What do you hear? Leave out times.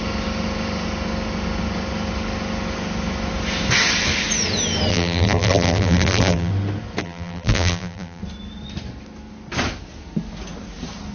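Light-rail car's pneumatic folding doors and retractable step.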